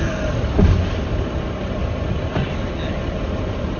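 A felled tree trunk hitting the ground: one heavy thud about a second in.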